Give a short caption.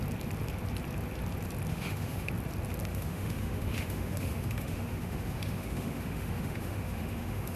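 Heavy rain falling steadily, a dense hiss over a low rumble, with occasional sharp ticks of drops striking nearby.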